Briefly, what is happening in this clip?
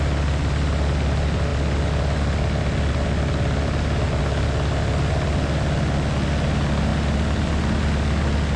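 Light propeller airplane in flight: steady engine and propeller drone with a deep low hum and a noisy hiss over it.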